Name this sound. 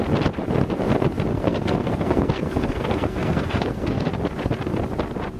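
wind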